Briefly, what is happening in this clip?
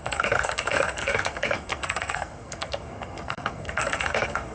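Fast typing on a CIY Tester68 mechanical keyboard with clicky Outemu Blue switches, XDA-profile PBT keycaps and foam under the plate and PCB: a dense, rapid stream of crisp key clicks at about 100 words a minute.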